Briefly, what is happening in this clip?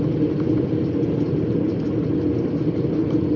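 A T6 Torx precision screwdriver backing screws out of the underside of a DJI Spark drone's plastic body, making small, sparse clicks.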